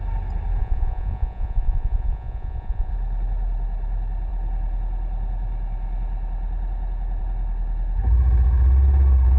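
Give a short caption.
2013 Honda CBR500R's parallel-twin engine through a Two Brothers aftermarket exhaust, ridden on the road.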